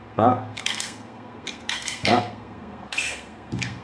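Handheld spring-loaded automatic wire stripper (kìm chuốt dây điện) giving a few short, sharp clicks and snaps as its handles are squeezed and its jaws spring back open.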